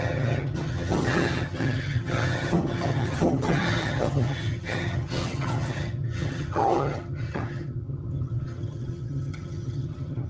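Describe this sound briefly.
A man breathing hard from exertion during ab wheel rollouts, with repeated sharp exhalations and gasps.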